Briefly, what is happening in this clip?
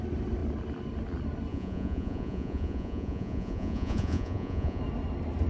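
Tram running on its rails, heard from inside the passenger car.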